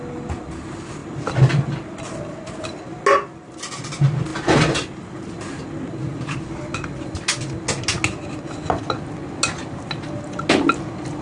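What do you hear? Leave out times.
Metal spoon clinking and scraping against a glass bowl while mutton chops are turned over in a thick marinade, in irregular clinks, with a faint steady hum underneath.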